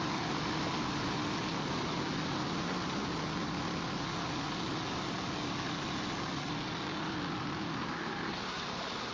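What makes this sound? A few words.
diesel engine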